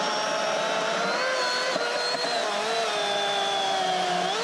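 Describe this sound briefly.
Milwaukee M18 Fuel cordless electric chainsaw cutting through a fallen log: the motor's whine sags and recovers as the chain bites into the wood.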